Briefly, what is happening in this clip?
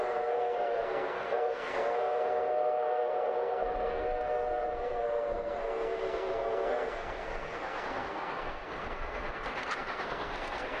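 Steam whistle of Mikado (2-8-2) steam locomotive #3254 sounding a chord of several notes in two long blasts.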